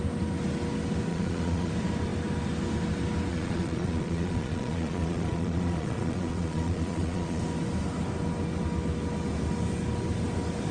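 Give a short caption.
Lucas Precision floor-type horizontal boring mill running under power: a steady low machine rumble with a steady whine over it, with no change in pace.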